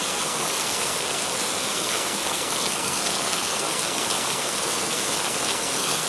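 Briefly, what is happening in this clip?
Heavy rain falling steadily: a dense, even hiss of drops that does not let up.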